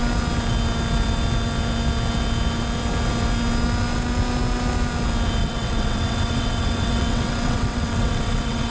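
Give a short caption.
Onboard sound of an RC FPV plane in flight: the motor and pusher propeller give a steady whine that wavers slightly in pitch, over wind rushing past the microphone.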